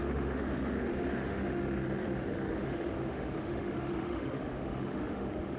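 Helicopter flying away, its rotor beat and engine running steadily and slowly fading as it moves off.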